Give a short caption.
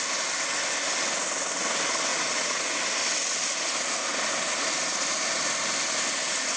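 Eurocopter EC135 air-ambulance helicopter running on the pad before lift-off, its twin turbine engines and rotor making a loud, steady rushing whine that holds even throughout.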